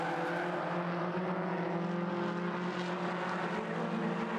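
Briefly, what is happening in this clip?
Several modified stock cars racing, their engines held at high revs, with a few engine notes overlapping at slightly different pitches that waver as the cars slide through the turns.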